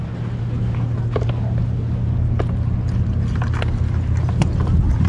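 Steady low rumble of wind and sea, with scattered light clicks and taps.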